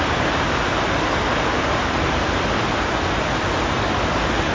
Maribor, Drava, near power station - walk along little canyon
below the street, alongside river Drava, i found a hidden narrow canyon, quite difficult to get here. the water of a little creek runs down in cascades. hum of the river power station.
(SD702, AT BP4025)